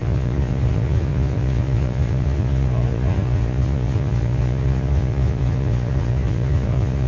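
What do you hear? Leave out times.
Steady low rumble of a running engine with a faint steady hum above it, unchanging throughout.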